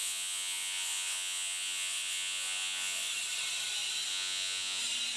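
Electric arc welding on steel pipe: a steady, high hiss of the arc that does not let up.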